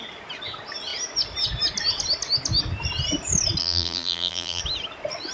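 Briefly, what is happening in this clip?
Many birds chirping and trilling at once, calls overlapping without a break, over a steady murmur of river water.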